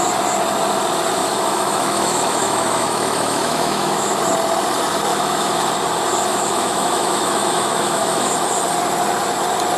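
John Deere 5045D tractor's three-cylinder diesel engine running steadily under load, pulling a rotavator through wet paddy mud on cage wheels.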